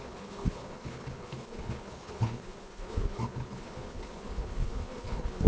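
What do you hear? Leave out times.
Honeybees buzzing close to the microphone at a busy hive entrance, the hum swelling and fading as individual bees fly past.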